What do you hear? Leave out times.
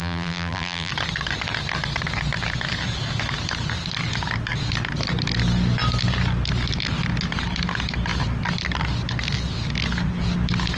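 Aerosol spray-paint cans spraying in short hissing bursts, with clicks and scrapes of cans and paper being handled.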